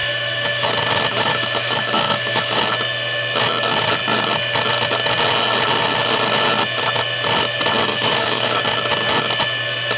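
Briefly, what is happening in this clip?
Seagate Barracuda 9LP ST39173W 7,200 RPM ball-bearing SCSI hard drive spinning with a steady low hum and high whine.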